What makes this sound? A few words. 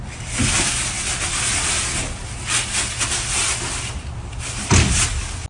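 raccoon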